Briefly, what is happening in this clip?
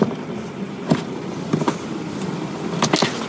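Razor blade scoring and stripping the red insulation off heavy 1-gauge copper cable, with the cable handled by hand: scattered small clicks and scrapes.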